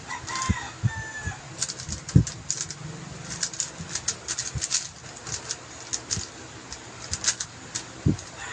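QiYi M Pro 3x3 speedcube being turned quickly in the hands: a run of fast clacks and clicks as its layers snap through turns, with a few low knocks. A bird calls briefly twice in the background, near the start and near the end.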